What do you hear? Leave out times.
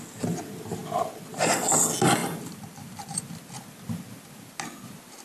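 Handling noise from a speaker driver and its wires being worked by hand inside an opened plastic speaker housing. Scattered clicks and knocks.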